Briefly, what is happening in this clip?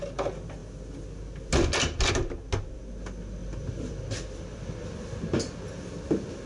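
Footsteps on the stairs and the vestibule floor.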